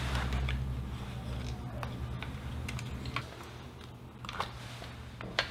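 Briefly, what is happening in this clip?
Handling clicks and taps as the small plastic case, chassis and parts of a pocket transistor radio are fitted back together.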